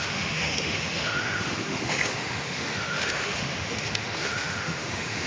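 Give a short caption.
Steady wash of shallow sea water and wind on the microphone, with a few faint short high peeps now and then.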